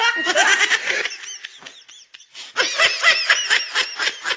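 People laughing: a short burst of voices at the start, then after a brief lull a quick run of laughing pulses, about five a second, from about three seconds in.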